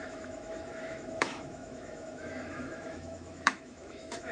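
A metal ladle stirring a thick simmering stew in a large steel pan, clinking against the pan a few times, the sharpest knock late on, over a faint steady hum.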